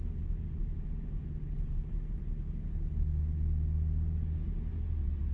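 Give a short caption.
Saab 9-5's 2.3-litre four-cylinder exhaust, running through a resonator delete and a Thrush Cherry Bomb turbo muffler, heard inside the cabin while cruising. A steady low rumble whose pitch shifts a little now and then, with road noise over it.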